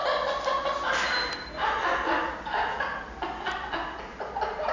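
People laughing and chuckling in a run of short bursts.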